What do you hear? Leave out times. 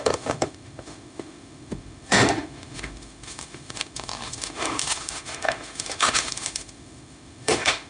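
Slime being scraped and tipped out of plastic tubs into a glass bowl: irregular crackly tearing and scraping, with a few sharp knocks of the tubs against the bowl.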